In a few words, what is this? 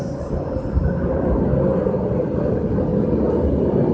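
rumble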